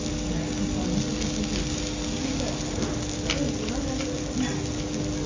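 Sliced vegetables sizzling steadily on a hot steel teppanyaki griddle.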